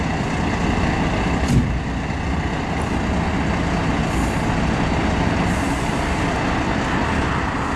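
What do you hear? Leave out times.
Diesel engine of a new Volvo FL fire engine running as it drives out of the station bay.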